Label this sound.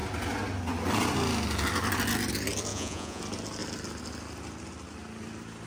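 engine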